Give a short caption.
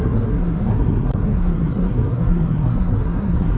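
Interior noise of a 2021 Toyota Corolla Touring Sports 2.0 Hybrid at autobahn speed: a steady low rumble of road and wind.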